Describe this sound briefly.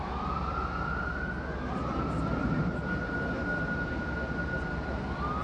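Emergency vehicle siren wailing: the pitch rises, sweeps slowly down, rises again and holds steady.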